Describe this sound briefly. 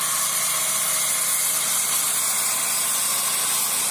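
Small air-cooled petrol engine of a Neva walk-behind tractor running steadily at working speed, driving a Zarya rotary mower through tall grass and weeds.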